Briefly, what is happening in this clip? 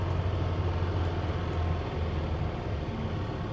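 Minibus engine in runaway, racing out of control at high revs with a steady drone, heard from inside a nearby car.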